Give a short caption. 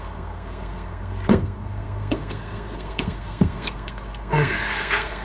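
Workshop handling sounds from parts of a VW air-cooled engine on a bench.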